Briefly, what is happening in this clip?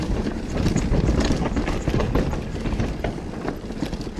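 Mountain bike descending a rough downhill trail: steady tyre noise on dirt with a constant clatter of knocks and rattles from the bike over roots and rocks, and a low rumble of wind on the microphone.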